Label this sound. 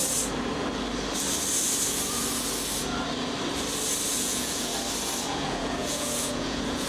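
file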